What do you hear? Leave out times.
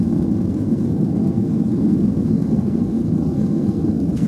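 Jet airliner's engines at takeoff power, a steady loud roar with a deep rumble heard inside the cabin, as the plane accelerates down the runway on its takeoff roll.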